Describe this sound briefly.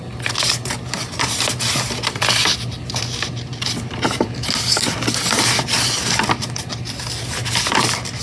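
A large sheet of white paper being folded and creased by hand on a desk: rustling and crinkling in short, irregular bursts with sharp crackles.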